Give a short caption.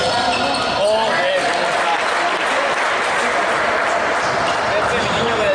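Live sound of an indoor basketball game: a basketball bouncing on a hardwood court with players' voices, in a large echoing sports hall.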